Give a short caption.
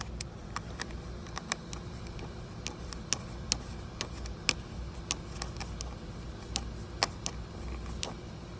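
Small screwdriver driving a tiny screw into an M.2 SSD's retaining standoff in a laptop, giving faint, irregular metallic clicks and ticks over a low hum.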